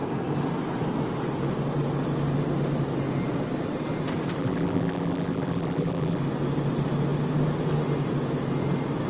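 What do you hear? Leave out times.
Vehicle engine running steadily, heard from inside the cab, with a low hum that fades out and comes back several times.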